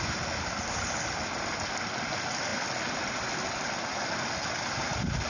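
Steady rush of a mountain stream running over rocks, with a brief low thump near the end.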